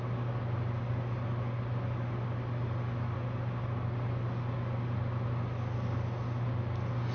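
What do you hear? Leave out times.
Electric fan running with a steady low hum.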